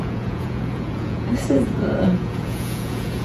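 Steady low hum of background room noise, with a woman speaking briefly about one and a half seconds in.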